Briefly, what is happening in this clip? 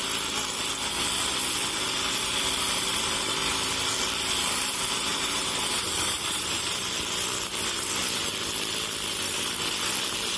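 Honda GX four-stroke backpack brush cutter running steadily at cutting speed, its nylon trimmer line spinning through short grass.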